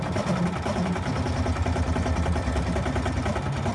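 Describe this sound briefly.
Bernina E16 sixteen-needle industrial embroidery machine stitching out a design: a fast, steady run of needle strokes over the machine's running hum.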